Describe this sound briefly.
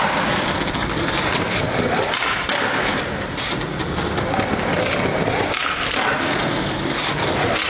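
Skateboard wheels rolling on rough concrete paving, with repeated sharp clacks of the board's tail popping and landing.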